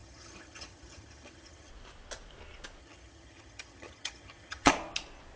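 Scattered small sharp clicks and taps at irregular intervals, with one louder knock about four and a half seconds in.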